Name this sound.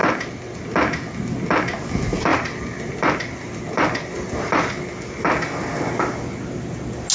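clicks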